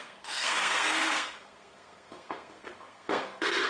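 Brushless 1804 motors of an XK X252 quadcopter spinning up under throttle, with a steady whir for about a second. Then a pause, then a few short bursts of spin near the end.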